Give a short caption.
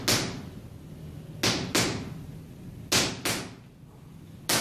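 A handheld stick striking the bare sole and heel of a foot in percussion massage for heel spurs.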